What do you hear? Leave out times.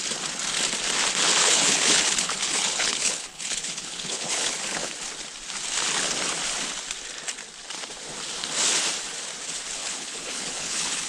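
Rustling and crunching of someone pushing through ferns and undergrowth on foot, stepping on leaf litter, coming in uneven surges.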